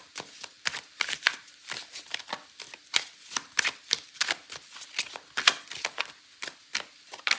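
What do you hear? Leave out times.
A deck of oracle cards being shuffled by hand.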